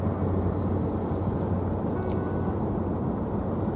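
Steady low rumble with wind hiss from a large car carrier ship under way; no single event stands out.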